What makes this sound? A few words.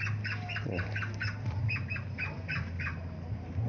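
bird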